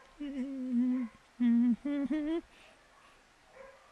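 A man humming a tune with his mouth closed in two short phrases, falling quiet about two and a half seconds in.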